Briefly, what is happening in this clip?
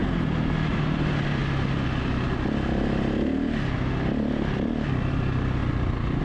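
Freshly rebuilt 2001 KTM 520 EXC single-cylinder four-stroke engine running, its pitch rising and falling repeatedly as it is revved, with some mechanical clatter.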